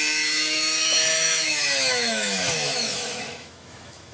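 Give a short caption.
Wrecked washing machine's electric motor still running on its own, a steady whining hum.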